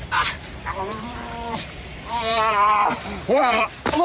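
A person's drawn-out, wordless cries: a steady held note, then a long wavering wail, then a short, louder cry that rises and falls.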